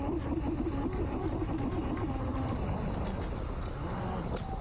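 Brushless-powered RC jet boat running out on the water: a wavering motor whine over a steady rush of water and wind.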